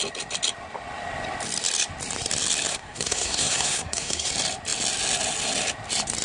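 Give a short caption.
Homemade wood lathe starting up and running with a steady hum, while a turning chisel cuts into the spinning wood blank with a rough scraping broken by many sharp ticks as the blank is roughed round.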